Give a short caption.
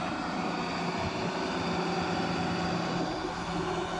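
Engine of a large Caterpillar forklift running steadily as the truck drives along, an even engine hum with no change in pitch.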